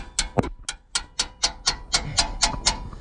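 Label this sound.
ratchet wrench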